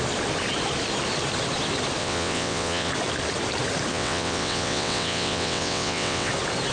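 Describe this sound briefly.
Steady rushing sound of flowing water, like a stream, at an even level.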